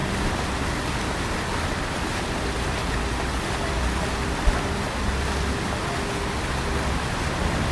Full sound cycle of fountain @ Dabrowskiego square in Łódź
Łódź, Poland, 17 September 2014, 13:51